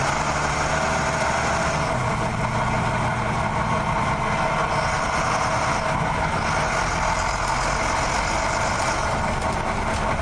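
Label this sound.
truck engine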